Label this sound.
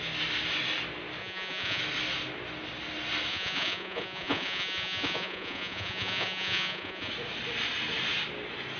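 fogging machine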